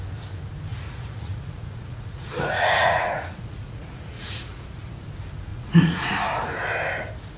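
A person breathing out heavily twice while holding a floor exercise, the breaths about three seconds apart, with faint room tone between.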